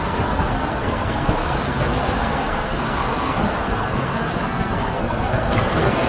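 Steady road traffic noise of cars and buses passing close on a busy city street, a little louder near the end as a double-decker bus goes by.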